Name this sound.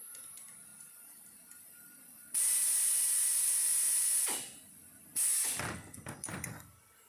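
gas hiss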